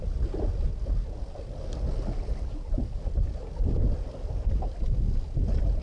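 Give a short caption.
Wind buffeting the microphone out on a small boat at sea.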